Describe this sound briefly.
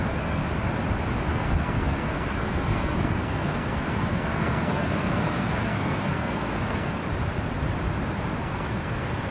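Steady roar of ocean surf breaking on the rocks below a cliff: an even rushing noise with no break.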